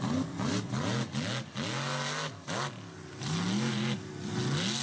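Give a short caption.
Mega truck engine revving hard again and again.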